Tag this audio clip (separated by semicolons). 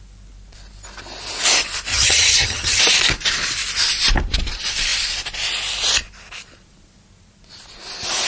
books; turning-pages; turn; turning; flip; page; flick; magazine; ASMR; pages; reading; newspaper; book; read; paper; flipping